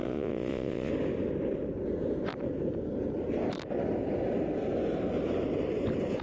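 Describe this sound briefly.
Diwali firecrackers (sutli bombs, bullet bombs and bijli crackers) set off by a lit chakri: a hiss as the chakri takes light.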